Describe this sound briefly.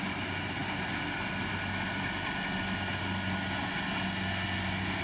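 Kubota DC-70 Plus rice combine harvester's diesel engine running steadily while the machine cuts rice, with a low hum that swells and eases slowly.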